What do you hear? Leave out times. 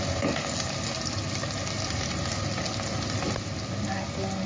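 Sliced onions sizzling as they sauté in a hot nonstick pot, stirred with a wooden spatula that scrapes and knocks against the pan many times.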